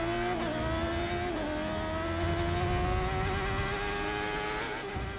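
Racing motorcycle engine accelerating hard at full throttle, its note rising steadily, with two brief drops in pitch in the first two seconds as it shifts up a gear.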